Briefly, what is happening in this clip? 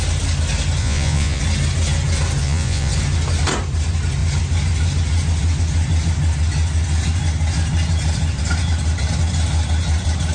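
Chevrolet 454 big-block V8 idling steadily with a deep, even rumble.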